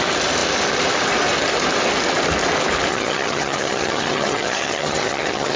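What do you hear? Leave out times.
Hot pan of fried potatoes and okra sizzling and bubbling steadily as poured water hits it and comes to a boil.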